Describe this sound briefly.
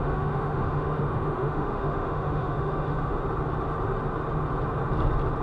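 Steady engine drone and road noise from inside a moving vehicle, recorded by a dashcam, with a low hum that holds one pitch.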